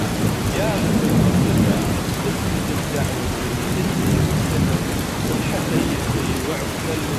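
Steady heavy rain with deep rolling thunder that swells and eases.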